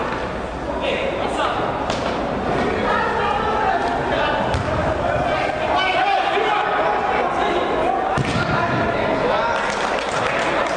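Indistinct shouts and chatter of players and onlookers echoing in a large indoor hall, with a few sharp thuds of a football being kicked.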